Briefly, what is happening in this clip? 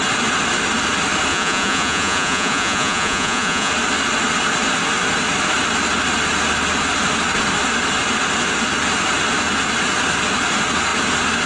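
Steady hiss of television static from a TV showing snow with no signal.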